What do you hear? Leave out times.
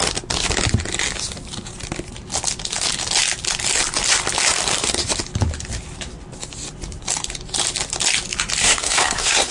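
Trading card pack wrappers being torn open and crinkled, in irregular bursts of rustling.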